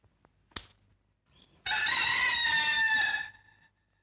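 A rooster crowing once: a single loud call about a second and a half long, starting just under two seconds in and dropping slightly in pitch as it ends. A faint sharp click comes about a second before it.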